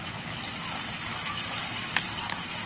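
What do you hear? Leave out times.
Oracle cards being flipped through by hand: a few short, sharp clicks of card edges over a steady background hiss.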